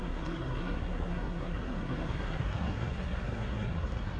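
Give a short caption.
Motorbike riding along the road: a steady low rumble of engine and road noise.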